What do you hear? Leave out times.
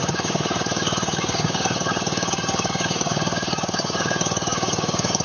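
A small wooden boat's engine running steadily while the boat is under way, with water and wind noise beneath it.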